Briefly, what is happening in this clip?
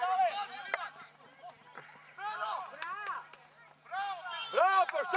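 Players' and spectators' voices calling out across a football pitch.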